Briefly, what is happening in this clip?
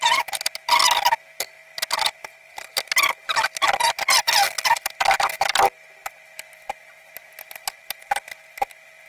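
Fast-forwarded sound of studio equipment being handled and set up: scattered quick clicks and knocks.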